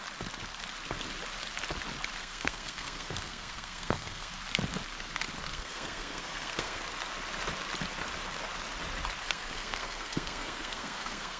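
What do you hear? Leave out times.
Steady rushing hiss of running water.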